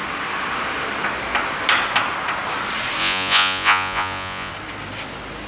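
Light metal clinks and knocks as a steel timing-belt sprocket is slid onto the crankshaft nose of a Toyota 3S-FE engine: a handful of sharp taps in the middle, the loudest a little past halfway.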